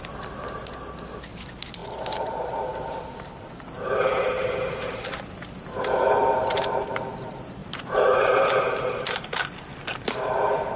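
Crickets chirping in a steady, faintly pulsing high trill, under sharp clicks from a cassette Walkman being handled. Louder drawn-out pitched sounds, each about a second long, recur every couple of seconds.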